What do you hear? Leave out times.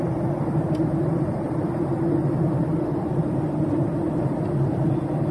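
Steady low drone of cabin noise inside a Boeing 737-800 airliner: the hum of its CFM56 engines and the rush of air around the fuselage, even throughout.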